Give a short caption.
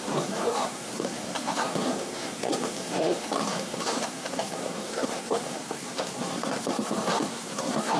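Inflated latex 260 twisting balloons rubbing and squeaking under the hands as they are twisted and tucked together. The squeaks and small clicks come faint and irregular.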